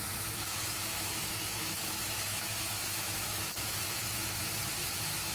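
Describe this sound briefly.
Gram-flour-coated potato sticks frying in hot oil in a pan, a steady sizzle.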